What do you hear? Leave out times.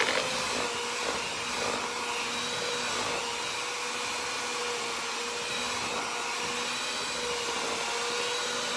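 Electric hand mixer running at a steady speed, its beaters whipping cream cheese frosting in a plastic bowl with a steady motor whine.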